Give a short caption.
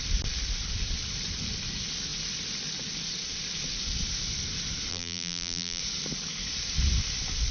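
Octopus frying in oil in a wok over a wood fire: a steady sizzle, with low wind rumble on the microphone.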